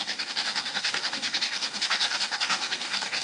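A coin scratching the coating off a scratch card, in rapid, even back-and-forth strokes, several a second.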